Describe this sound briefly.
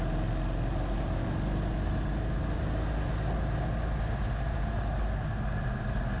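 Harley-Davidson Dyna Low Rider's V-twin engine running steadily under way. Its pitch rises and falls a little as the bike speeds up on a short straight and slows for the corners, over a constant rush of wind and road noise.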